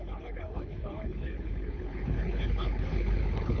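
Low engine rumble of a red C5 Chevrolet Corvette's V8 as the car rolls slowly past, growing louder toward the end, with faint voices from the crowd in the background.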